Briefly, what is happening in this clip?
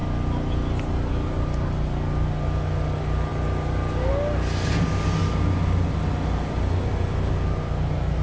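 Engine of a first-generation Pontiac Firebird idling steadily, its exhaust note low and even.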